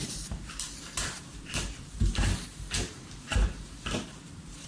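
Dried, crisp mullein leaves being cut up: a faint, irregular series of short, crisp snips and crackles, about two a second.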